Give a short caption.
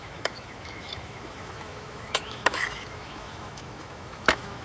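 Metal fork clinking lightly against a small aluminium bowl of picked lobster meat: about seven scattered sharp clicks over quiet background.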